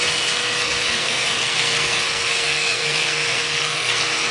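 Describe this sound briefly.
Corded electric angle grinder with a wire wheel scrubbing a steel truck frame, the motor running at a steady pitch.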